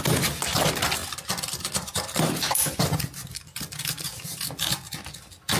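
Plastic box strapping being cut with a utility knife and pulled off a cardboard box: scraping, rustling and scattered clicks, with a sharp click about two and a half seconds in.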